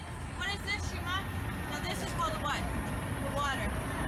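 Birds chirping: short, arched calls repeated every half second or so, over a low steady rumble.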